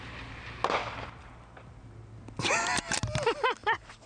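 The echo of a 6.5 Creedmoor bolt-action rifle shot dying away, then about a second in a single sharp metallic clack. Near the end a man's excited, wordless exclaiming.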